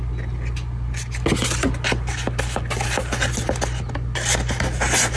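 Paper pages of a handmade junk journal being handled and turned: soft rustling with scattered small taps and crinkles, starting about one and a half seconds in, over a low steady hum.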